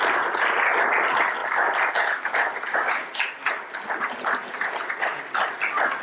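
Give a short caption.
Congregation applauding.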